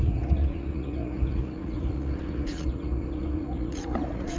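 Steady background of crickets chirring, over a steady low hum, with a few brief sharp clicks in the second half.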